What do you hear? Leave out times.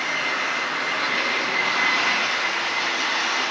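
Airbus A321 airliner's CFM56 turbofan engines at approach power as it flies by on final approach: a steady roar with a high whine that slowly slides down in pitch as the jet passes.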